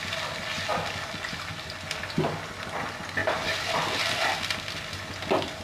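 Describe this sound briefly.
Sliced onions, garlic and green chillies frying in oil in a non-stick pan with a soft sizzle, while a wooden spatula scrapes and taps the pan several times.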